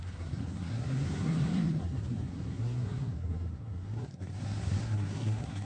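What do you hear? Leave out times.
Demolition derby car engines running.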